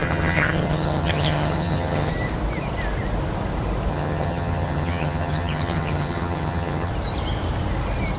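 Scattered short bird chirps and calls over a steady low rumble, an evening outdoor ambience by calm water.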